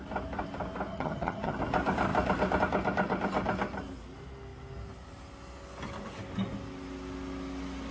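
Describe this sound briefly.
Volvo EC140EL crawler excavator tracking, its steel track chains clattering in a fast, even rhythm over the steady running of its diesel engine.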